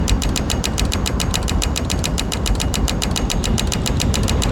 Nové sady, Brno-Brno-střed, Česko - Traffic lights
Recorded on Zoom H4n + Rode NTG, 26.10.2015.